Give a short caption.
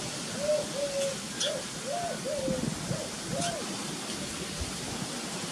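A bird calling.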